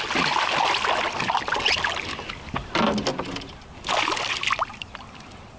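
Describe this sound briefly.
Water splashing as a hooked bass thrashes at the surface beside the boat and is landed.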